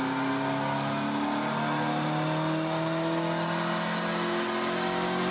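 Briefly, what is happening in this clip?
Nissan Altima engine breathing through a Takeda short ram cold-air intake, revving hard on a chassis dyno with the front tyres spinning on the rollers.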